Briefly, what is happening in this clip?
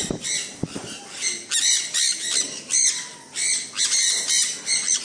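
A flock of sun conures calling: many shrill, high-pitched calls overlapping almost without pause, broken by a few short lulls.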